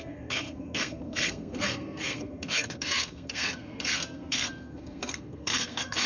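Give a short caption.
A farrier's file rasping the heels of a hot steel horseshoe clamped in a vise, to take off sharp edges.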